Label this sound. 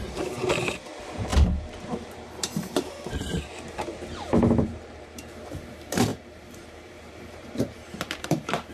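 handling noise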